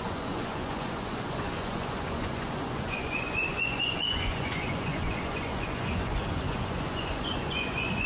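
Bush ambience: a steady high insect drone, with a bird singing runs of short rising chirps about three seconds in and again near the end, and a few faint low thuds.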